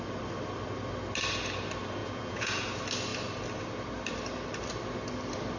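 Hard plastic clicks as the parts of a smoke detector head are handled and snapped back together: a sharp double click about a second in, then three lighter clicks, over a steady background hum.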